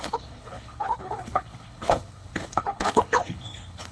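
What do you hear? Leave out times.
A flock of Ayam Cemani chickens clucking in quick runs of short calls while pecking at a head of lettuce, with sharp pecking clicks throughout.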